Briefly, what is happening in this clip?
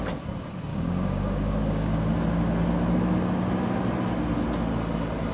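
JCB 3CX backhoe loader's four-cylinder diesel engine working under load as the front bucket pushes and lifts soil.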